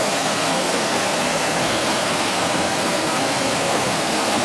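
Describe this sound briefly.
Mountain stream cascading in white water over rocks and small falls, a steady unbroken rush of water.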